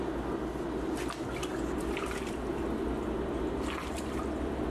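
Broth in a large steel cooking pot of donkey meat, splashing and dripping as the meat is moved, with a rack of donkey ribs lifted out of the broth dripping near the end. A steady low hum runs underneath.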